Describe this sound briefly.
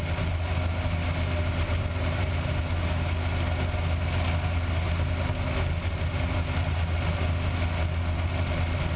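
Kitfox light aircraft's engine and propeller running steadily in flight: a constant low drone that does not change, heard from a camera mounted outside the fuselage.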